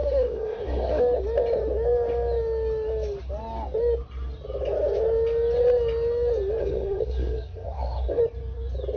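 Ringneck dove (puter) giving long, drawn-out high coos: three held notes a few seconds apart, each followed by a few short rising-and-falling notes.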